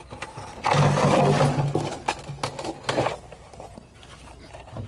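Water being poured into a glass jar for about two and a half seconds, with a few knocks and clinks of handling around it.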